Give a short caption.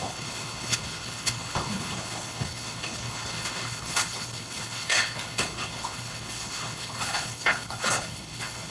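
Shredded beef and tomato frying in a pan, a faint steady sizzle.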